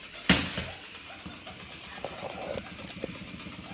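Two sharp knocks, the louder one about half a second in, then a steady low buzzing rattle with scattered small clicks, from a small motor running.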